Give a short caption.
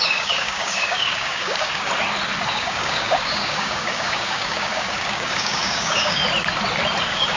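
Wild birds singing, many overlapping chirps and trills.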